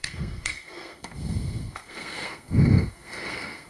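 Two sharp metal clicks in the first second, then scraping and dull knocks as the steel shaft of a Dixie Chopper mower spindle is worked loose by hand in its cast housing after being pressed.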